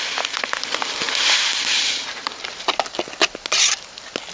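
Dry mashed-potato flakes poured into a pot of hot water with a soft hiss about a second in, over the sharp pops and crackles of a wood campfire.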